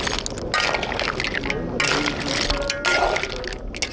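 A metal spatula scraping and clinking against a steel wok as mussels, squid and prawns are stirred through a thickened sauce, with wet sloshing of the sauce and shells knocking together.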